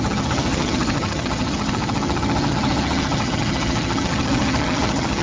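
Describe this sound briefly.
Engine-driven homemade circular saw bench running steadily while its large blade rips a log lengthwise.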